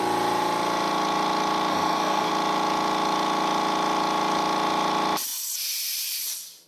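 Oil-free air compressor running steadily as it pumps up the tank, then cutting off at the pressure switch about five seconds in, with the unloader valve releasing a short, fading hiss of air from the line.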